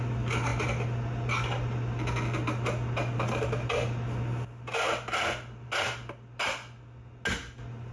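3D-printed plastic parts scraping and creaking as a printed cylinder is twisted and pressed down into its printed base. At first a continuous rubbing with many small clicks, then about five separate sharp scrapes as it seats.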